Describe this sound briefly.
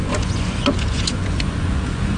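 Fuel nozzle being hung back on a petrol dispenser, with several sharp clicks and knocks over a steady low mechanical hum.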